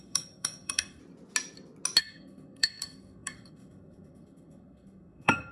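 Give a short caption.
Small glass bowl clinking, about a dozen quick taps with a bright ring as spice paste is knocked out of it onto chicken in a large glass mixing bowl.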